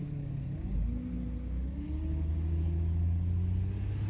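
Ford Windstar minivan's 3.8-litre V6 accelerating under load, heard from inside the cabin; the engine note rises in pitch from about a second in. It pulls strongly, with the intake manifold runner control working again after repair.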